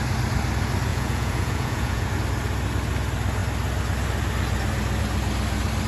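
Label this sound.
van engine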